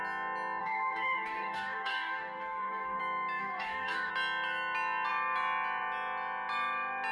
Андропова пр-т, строение, Москва, Россия - Russian instrument Bilo
Russian instrument "Bilo" (flat bells). The recording was made in the park "Kolomenskoye" on June 22, 2014.
Москва, ЦФО, РФ